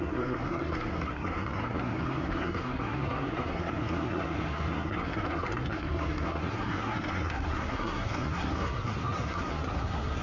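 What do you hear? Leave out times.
Diesel locomotive running as it plows through deep snow: a steady engine rumble mixed with the noise of snow being pushed aside.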